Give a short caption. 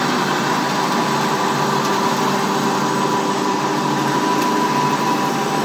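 Electric biomass pellet mill running steadily: a loud, even mechanical drone with a constant hum.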